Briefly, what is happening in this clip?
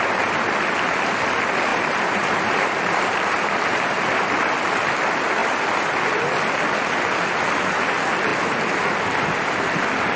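Large theatre audience applauding steadily: a dense, even sound of many hands clapping, with no break or swell.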